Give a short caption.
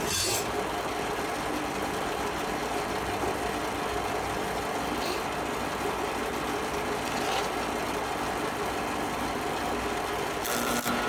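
Miller Thunderbolt AC stick welder (buzz box) humming steadily.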